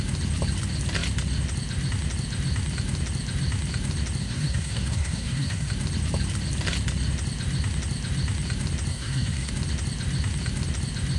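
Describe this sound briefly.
Butterflied catla fish grilling on a wire grill over charcoal: a steady sizzle and crackle.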